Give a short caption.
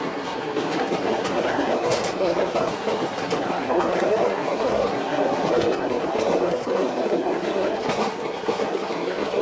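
Chicago L rapid-transit car running at speed, heard from inside the motorman's cab: a steady rumble of the running train with irregular sharp clicks from the wheels over the rails.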